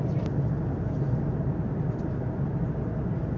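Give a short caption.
Steady low cabin drone of an Airbus A330-900neo airliner in cruise: airflow and engine noise heard inside the passenger cabin, unchanging throughout.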